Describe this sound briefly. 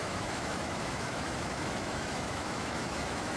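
Rain-swollen stream pouring over low concrete blocks and churning into white water: a loud, steady rush of water with no letup.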